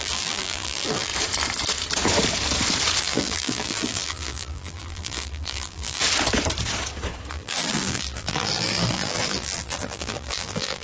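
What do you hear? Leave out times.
Packaging being handled while parts are unpacked: a plastic bag crinkling, a utility knife slitting packing tape on a cardboard box, and cardboard flaps and pulp egg-carton packing rustling. Irregular rustles and scrapes run throughout.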